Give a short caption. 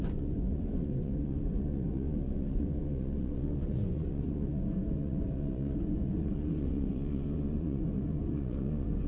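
Prime Tech PT175 tracked forestry mulcher running under load with its FAE mulcher head grinding brush, heard inside the cab: a loud, steady drone of the Cummins diesel and the spinning head, with a few faint sharp ticks.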